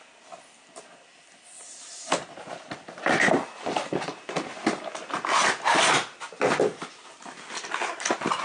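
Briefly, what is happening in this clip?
Paper and cardboard gift packaging being ripped and rustled by hand in irregular scrapes and tears.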